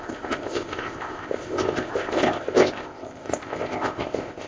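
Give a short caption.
A riding mower pushed by hand with its engine off.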